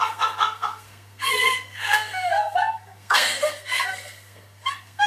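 A woman laughing in repeated bursts.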